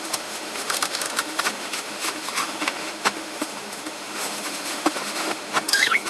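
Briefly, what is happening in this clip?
Bedding rustling and flapping as a duvet and its cover are pulled about and shaken, with scattered light knocks and crackles over a steady low hum.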